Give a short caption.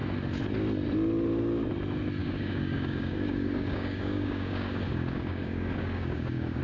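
GPX FSE 250 E dual-sport motorcycle's engine running on a trail ride. Its pitch rises and falls again and again as the throttle is opened and closed.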